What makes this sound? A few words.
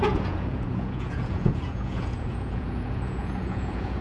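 truck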